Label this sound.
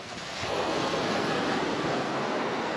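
ocean waves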